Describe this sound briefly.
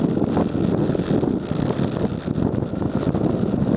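Steady rush of wind buffeting the microphone of a camera mounted on a bicycle speeding downhill, with occasional brief knocks.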